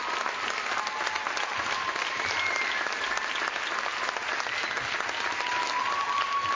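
Audience applauding, dense and steady, with a few long whoops held over the clapping.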